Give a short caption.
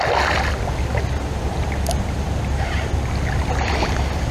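Hooked largemouth bass splashing and thrashing at the water's surface near the bank.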